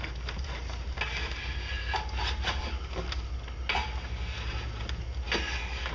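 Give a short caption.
Scattered metal clicks and scrapes of a homemade rod-and-bolt turning tool on the crankshaft of a Briggs & Stratton lawnmower engine, worked round by hand. The crankshaft is all but locked up. A low steady hum runs underneath.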